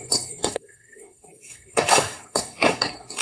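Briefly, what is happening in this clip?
Cricket bat striking a ball with sharp knocks.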